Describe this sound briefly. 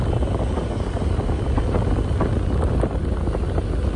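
Steady engine rumble and rushing wind of a moving motor vehicle, with wind noise heavy on the microphone.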